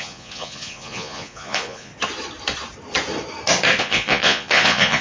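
Palms slapping aftershave onto freshly shaved cheeks: a few soft pats, then a quick run of sharp slaps, about five a second, starting a little past the middle.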